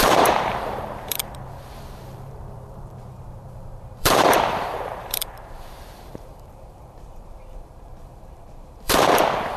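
Three shots from a 1959 Ruger Single Six .22 Magnum single-action revolver, about five seconds apart, each ringing out briefly. About a second after each shot there is a light double click, the hammer being cocked for the next shot.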